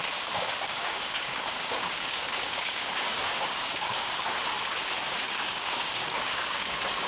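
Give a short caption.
Large hailstones, some as big as eggs, falling with heavy rain and hitting the ground and nearby surfaces. It is a loud, dense, steady hiss with scattered sharper hits.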